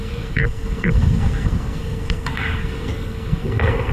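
Pool cue tip striking the cue ball once, sharply, a little after two seconds in, followed by fainter clicks of ball contact, over a faint steady hum.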